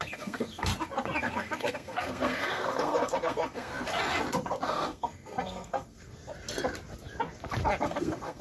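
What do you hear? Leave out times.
A flock of chickens clucking as they peck eagerly at feed in bowls, with many quick beak taps on the bowls.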